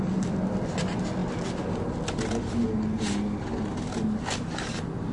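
Scissors cutting folded paper: a few scattered snips and light paper rustling.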